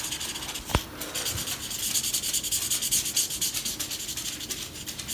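Felt-tip marker rubbing back and forth on paper as a small area is coloured in, faint, with one small click about a second in.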